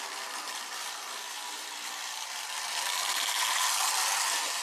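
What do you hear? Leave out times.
Postwar Marx Canadian Pacific electric toy locomotive, freshly serviced and lubricated, pulling its tender around toy train track: a steady mechanical whir and clatter of the motor gearing and the wheels on the rails.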